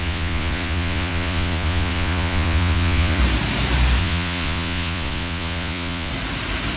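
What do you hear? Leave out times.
A bus passing on a rain-wet road.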